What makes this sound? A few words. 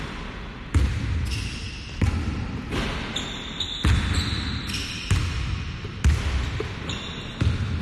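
footsteps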